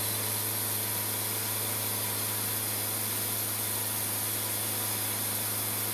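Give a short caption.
Engine-driven Wood-Mizer portable bandsaw mill running steadily, its band blade sawing lengthwise through a red oak cant. A constant engine hum under a hiss from the blade, with no change in pace.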